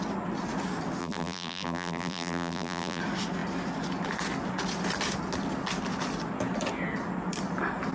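Australian polymer banknotes being flicked through and counted by hand: a string of short, irregular crisp snaps and rustles.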